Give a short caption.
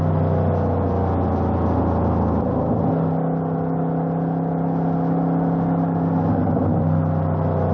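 Audi RS6 Avant's 4.0-litre twin-turbo V8 running under way at fairly steady revs.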